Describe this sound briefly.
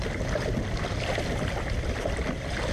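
Water lapping and splashing against a kayak hull on choppy sea, with wind on the microphone and a few light knocks.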